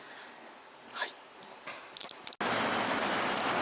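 A near-quiet subway platform with a few faint clicks, then an abrupt switch to steady city street traffic noise a little past halfway.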